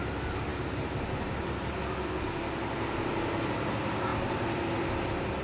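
A motor running steadily, a loud even drone with a constant hum that neither rises nor falls.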